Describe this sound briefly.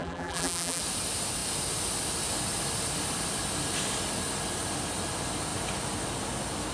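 Train wheels squeal briefly as loaded coal hoppers roll past. After a cut, the diesel engine of a CSX EMD GP39-2 locomotive runs steadily at idle close by.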